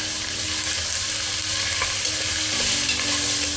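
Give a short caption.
Sliced mushrooms frying in oil in a stainless steel pressure cooker, sizzling while a metal spatula stirs them and scrapes the pot.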